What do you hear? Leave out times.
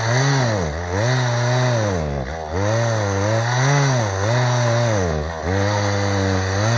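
Two-stroke chainsaw working in oak wood.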